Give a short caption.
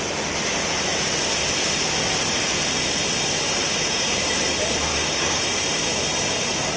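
Steady din of construction-site machinery: a constant rumble and hiss with no distinct strikes.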